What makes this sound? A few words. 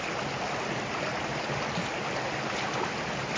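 stream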